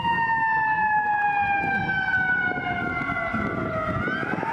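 Fire truck siren wailing: its pitch falls slowly for about four seconds, then starts to rise again near the end, with a low rumble underneath.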